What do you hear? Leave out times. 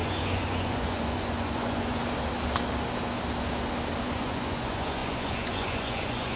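Steady outdoor hiss over rain-soaked trees and yard.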